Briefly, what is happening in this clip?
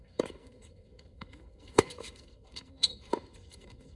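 Tennis rally on a hard court: sharp pops of racket strings striking the ball.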